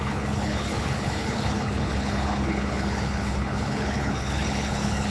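Kiddie helicopter carousel ride running, its drive machinery giving a steady low drone with a constant hum that does not change as the ride spins.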